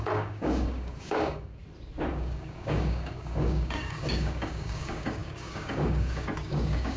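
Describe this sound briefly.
Kitchen utensils being handled on a steel gas stove: a plastic spoon knocking against a plastic container and steel pots.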